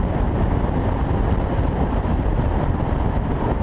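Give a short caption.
Car engine accelerating hard through the gears.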